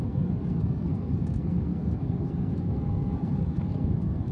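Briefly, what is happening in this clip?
Steady airliner cabin noise on the descent to land: a low, even rumble of engines and airflow, with a faint steady whine over it.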